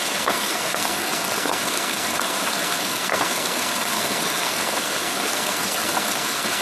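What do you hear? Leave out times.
Steady rush of running stream water.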